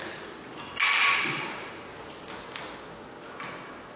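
A single sharp metallic clank with a short ringing decay about a second in, as a plate-loaded EZ curl bar is lifted from the floor. A few faint clinks from the bar and plates follow.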